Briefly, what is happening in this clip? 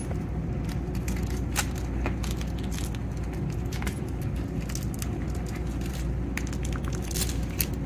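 A cat batting at and tussling with a feather wand toy on carpet: scattered light clicks and rustles.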